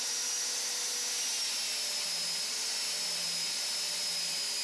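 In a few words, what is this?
magnetic drill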